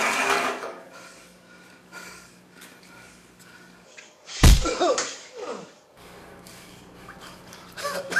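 A man gasping and groaning in pain, with one sharp smacking blow, like a slap or punch, about four and a half seconds in, followed by a falling pained cry.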